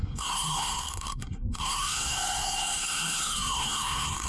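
Conventional fishing reel's drag screaming as a hooked fish pulls line off: a short run, a brief break, then a longer run, rising and falling in pitch.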